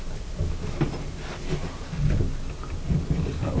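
Soft, irregular low knocks and rubbing from hands working at the wooden lower cover of an upright piano, pressing its spring clips to release it, with a few faint clicks.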